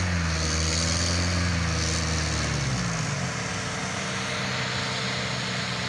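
An off-road 4x4's engine running at high revs, which drop about three seconds in before it holds a steady lower note.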